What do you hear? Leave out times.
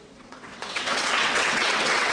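Audience applauding.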